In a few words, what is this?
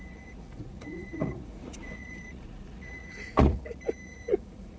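car chime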